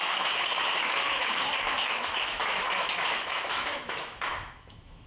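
Audience applauding with dense clapping, which fades out about four and a half seconds in.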